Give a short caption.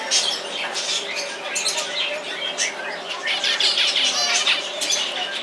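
Small aviary birds calling continuously, with many short, overlapping chirps and squawks.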